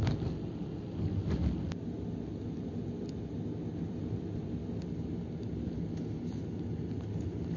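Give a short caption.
Steady low rumble of a vehicle driving, the engine and road noise heard from inside the cabin, with a few sharp knocks and rattles.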